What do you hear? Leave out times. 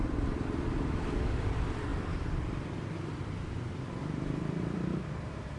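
Motor scooter engine running while riding, with road and wind noise.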